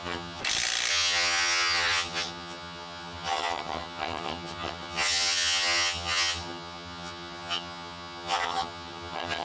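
Ryobi P261 half-inch cordless impact wrench hammering on truck wheel lug nuts torqued to 120 ft-lb, run on speed 3. It goes in three bursts: a long one about half a second in, another just past the middle and a short one near the end. Clicks and rattles of the socket and lug nuts fall in between.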